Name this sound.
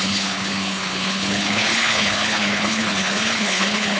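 tractor engine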